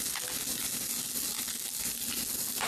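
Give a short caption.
Large skin-on pieces of chicken sizzling on the wire grill over a binchotan charcoal fire, with scattered pops and crackles as the fat spits.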